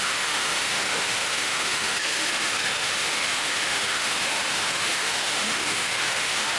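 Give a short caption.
Pancake batter sizzling in a non-stick frying pan: a steady, even hiss as it cooks and bubbles form on top.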